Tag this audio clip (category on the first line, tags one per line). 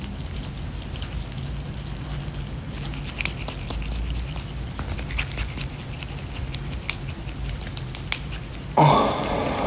Sound effects > Human sounds and actions
Man
Wet
moans